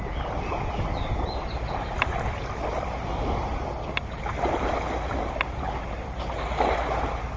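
Small waves lapping softly at the edge of a calm sandy, pebbly beach, swelling every couple of seconds over a low steady rumble, with a few light clicks.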